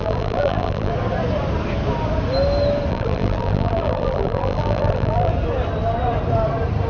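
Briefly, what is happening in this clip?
Busy street-market ambience: many people talking over each other, with the low rumble of traffic.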